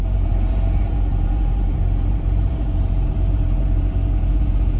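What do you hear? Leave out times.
Semi truck's diesel engine running with a steady low rumble, heard from inside the cab.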